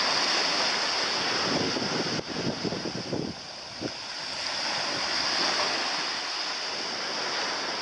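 Wind buffeting the microphone over the wash of small waves in shallow sea water. It is a steady rushing noise that swells, eases about halfway through, and swells again.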